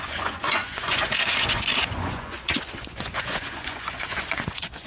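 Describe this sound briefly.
Hand ratchet wrench clicking as the crash-bar bolts on a motorcycle frame are run in, with small metal clinks of the socket and tools.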